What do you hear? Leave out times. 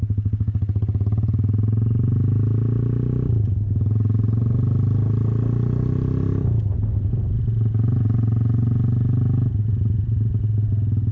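RPS Condor 150cc Honda Grom-clone motorcycle with a loud aftermarket exhaust, ridden along: a steady, loud engine note that dips and shifts in pitch several times with throttle and gear changes.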